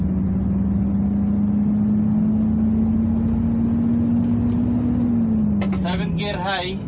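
Mercedes-Benz Actros truck engine heard from inside the cab, pulling under way with its pitch rising slowly, then dropping about five seconds in.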